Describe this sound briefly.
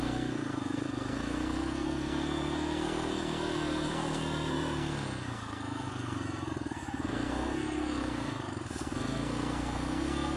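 Yamaha dirt bike's single-cylinder engine running under changing throttle while being ridden over rocky trail.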